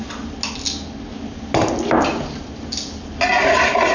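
A spoon clinks and knocks against a ceramic bowl as sugar goes in. About three and a half seconds in, a wire whisk starts beating the sugar into warm milk in the ceramic bowl, a steady, busy clatter of wires against the bowl.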